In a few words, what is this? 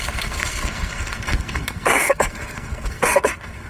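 bicycle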